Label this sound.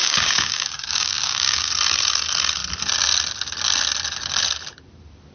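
wind-up toy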